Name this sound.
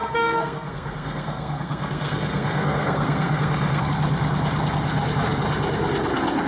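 diesel locomotive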